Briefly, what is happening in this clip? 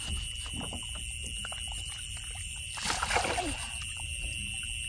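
Steady high-pitched chirring of night insects, one shrill tone with a finer pulsing one above it, over small knocks and light water splashes.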